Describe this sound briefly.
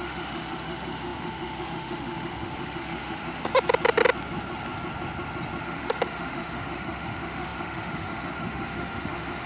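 Narrow-gauge ZDM-5 diesel locomotive and its coaches running past, a steady engine and wheel rumble on the track.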